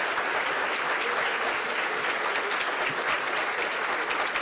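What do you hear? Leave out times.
Audience applauding, many hands clapping at once; the applause starts suddenly and holds steady.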